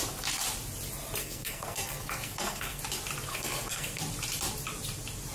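Metal spoon stirring ice cubes in a glass of fizzing soda: faint, irregular clinks and ticks over a soft watery swirl.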